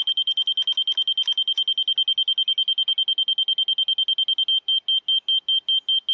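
Laser level receiver on a grade rod beeping with a single high tone. It gives rapid beeps, about ten a second, then changes about three-quarters of the way through to slower beeps, about three a second, as the receiver is moved on the rod. The beep rate tells whether the receiver sits above or below the laser beam while it is being brought onto grade.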